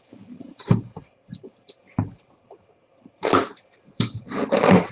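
Cardboard box being handled and its lid opened: a few short knocks and scrapes of cardboard, then louder, longer scraping and rustling in the second half.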